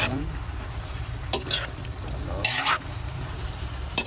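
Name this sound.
spatula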